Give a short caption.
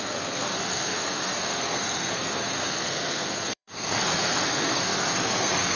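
Waterfall splashing onto rocks.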